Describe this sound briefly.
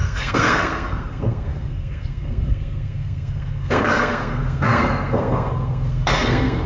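Toyota Land Cruiser V6 petrol engine running low and steady as the SUV backs slowly out of a steel shipping container, with about five loud thumps and clanks from the container as the vehicle rolls over its floor and sill.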